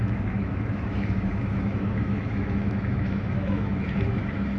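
Steady background noise with a low, even hum under it.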